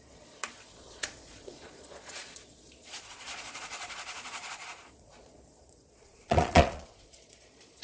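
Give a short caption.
Wire-mesh skimmer scraping and clinking against a metal frying pan while bits of batter are skimmed from the hot oil.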